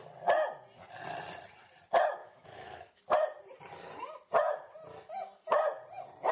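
A beagle barking over and over in alarm, sharp loud barks coming roughly once a second.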